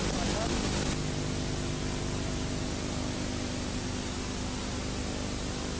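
Steady noisy stadium crowd ambience under heavy hiss and a low hum from an old television broadcast recording. Just over half a second in, the high hiss drops away suddenly, leaving a duller steady noise.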